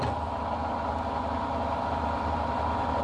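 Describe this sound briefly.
Milling machine running steadily with its drill bit cutting holes in a stainless steel plate, a continuous mechanical hum.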